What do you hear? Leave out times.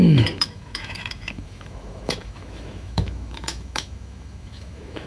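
Metal air-rifle parts, the barrel and breech block, clicking and tapping against each other as they are handled and fitted together.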